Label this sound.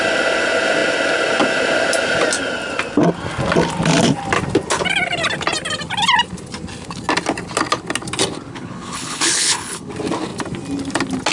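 miter saw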